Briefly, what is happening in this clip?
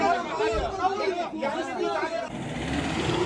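Several men shouting and talking over each other in Arabic in a crowd.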